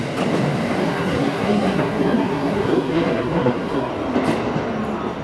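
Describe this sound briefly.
Electric commuter train going by close at hand. A motor whine rises in pitch as it builds up, and the train's rumble grows loud.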